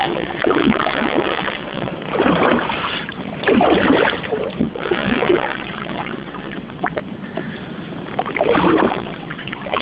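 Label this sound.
paddle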